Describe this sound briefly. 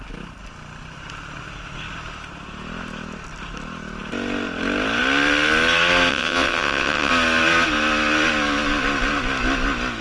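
Suzuki dirt bike engine running under a rider, revving up and down.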